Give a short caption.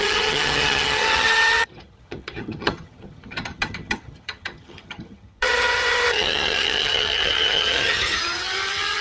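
Drill press boring into a solid steel block. The motor gives a steady whine that sags in pitch as the bit bites and picks up again as the load eases.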